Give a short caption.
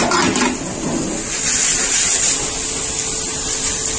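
Metal spoon scraping and knocking against an aluminium kadai as a tempering of shallots and curry leaves is stirred.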